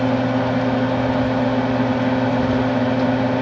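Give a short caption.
Steady hum of an electric fan motor running at one constant pitch.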